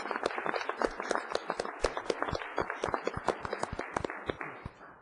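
Audience applauding, many hands clapping unevenly, dying away about five seconds in.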